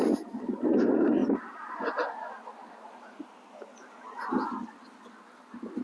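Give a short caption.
Footsteps of a horse and its handler walking on a sand-school arena surface: irregular crunching footfalls.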